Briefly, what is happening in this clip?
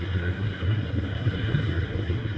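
Car driving slowly over an ice- and slush-covered road: a steady low rumble of engine and tyre noise, with faint steady whining tones above it.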